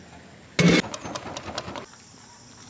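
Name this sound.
cricket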